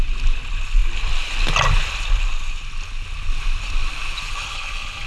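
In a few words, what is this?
water slide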